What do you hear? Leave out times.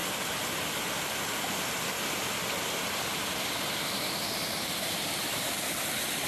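Waterfall rushing.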